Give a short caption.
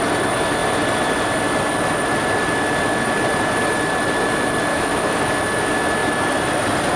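Helicopter in fast forward flight heard from inside the cabin: a loud, steady rush of rotor and engine noise with constant high-pitched whines laid over it.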